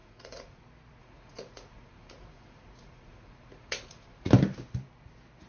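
Handling noises on a worktable: scattered light clicks, then a sharp click and a heavy thump about four and a half seconds in, with a smaller knock just after, as a small square artboard panel is set down on a cutting mat.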